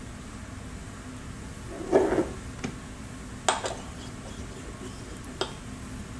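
Steel parts handled by hand: a short knock and rustle about one and a half seconds in, then light metallic clicks, a quick cluster and one more near the end, as a threaded stainless ring is fitted onto a polished steel rod. A steady faint hum runs underneath.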